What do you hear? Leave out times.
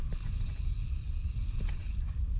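Mountain bike riding fast down a dirt forest trail: a steady low rumble of tyres and rushing air, with scattered clicks and rattles from the bike over bumps.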